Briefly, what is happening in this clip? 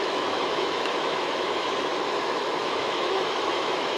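Diesel locomotives idling in a rail yard, heard as a steady, even running noise with no change in level.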